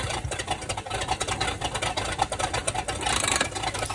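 Sterndrive boat engine running steadily out of the water, with water spraying and splattering from the back of a Mercruiser Alpha One Gen Two outdrive. This is the test run of the freshly restored outdrive.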